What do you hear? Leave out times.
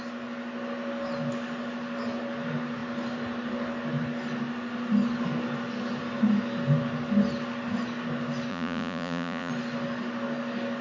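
A steady low hum from a machine or appliance.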